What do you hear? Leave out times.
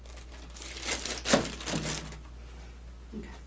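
Paperwork and evidence-kit packaging being handled: irregular rustling and crinkling in bursts.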